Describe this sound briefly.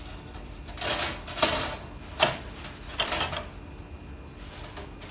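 Dishes, pots and cutlery clinking and clattering as they are handled, in scattered knocks.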